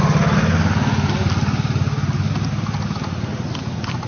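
A motor vehicle's engine running with a low, steady drone, loudest at the start and slowly fading away.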